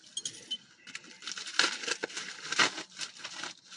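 Plastic mailing bag crinkling and tearing as it is pulled open by hand, a rapid crackly rustle that is light at first and busiest from about one and a half seconds in.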